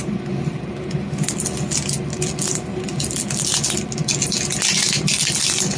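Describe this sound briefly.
Plastic shrink-wrap on a deck of trading cards crinkling and tearing as it is picked at and peeled off by hand.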